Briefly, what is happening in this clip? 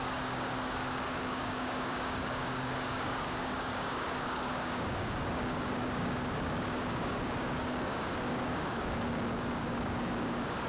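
Multiplex FunCub's electric motor and propeller running in flight, a steady hum that shifts slightly in pitch now and then with throttle, under heavy wind rush over the onboard microphone.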